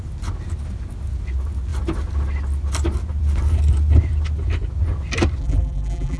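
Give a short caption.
Hand tap in a bar tap wrench cutting a 3/8-16 thread in a metal block held in a bench vise: faint scattered clicks and small metallic clinks as the wrench is turned.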